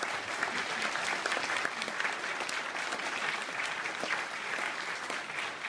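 Audience applauding: many people clapping, evenly throughout.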